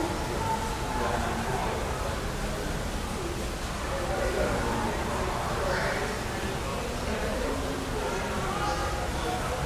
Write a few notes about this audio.
Biblioteca Universidad de Medellín, día soleado. Sonido tónico: Conversaciones lejanas. Señal sonora: Conversación cercana, sillas, pito y gritos lejanos de partido de fútbol. Tatiana Flórez Ríos - Tatiana Martínez Ospino - Vanessa Zapata Zapata